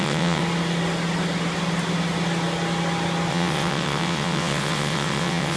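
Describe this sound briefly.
Large engine of heavy lifting equipment running steadily at one even pitch while a streetcar hangs from a crane's slings.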